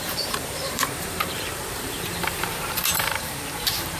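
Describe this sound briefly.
Brinjal being cut with a knife held in the hands.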